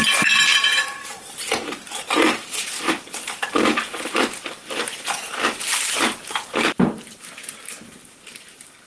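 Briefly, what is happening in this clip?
Teeth biting and cracking a thin, hollow slab of clear ice with water frozen inside.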